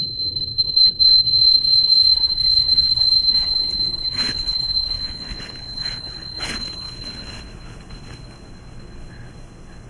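A high-pitched angel tuning fork, just struck against another fork, ringing one clear, steady high tone that slowly fades away over about eight seconds.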